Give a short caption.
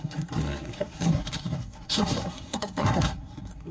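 A plastic fuel pump module being worked by hand into the fuel tank opening: irregular clicks, knocks and scraping of plastic against the tank's access hole as it is pushed down and seated.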